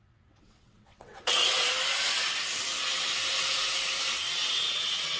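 Angle grinder with a thin cut-off wheel starting about a second in, its whine climbing quickly to a steady high pitch, then cutting into a metal piece clamped in a bench vise; loud and steady.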